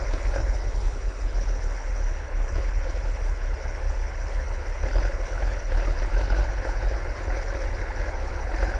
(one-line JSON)
{"date": "2010-07-04 02:10:00", "description": "Hardworking farmers spend white nights making silo. Tractor\nsounds at work 2am at night... Short soundwalk with binaural microphones.", "latitude": "59.26", "longitude": "27.38", "altitude": "75", "timezone": "Europe/Tallinn"}